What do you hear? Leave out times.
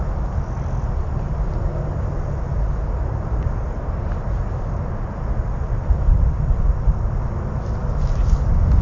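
Insects chirring steadily in a grassy field over a low rumble of wind on the microphone.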